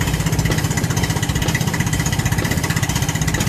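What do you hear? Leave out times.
Small engine of a motorized outrigger boat running steadily at cruising speed, with a constant low drone.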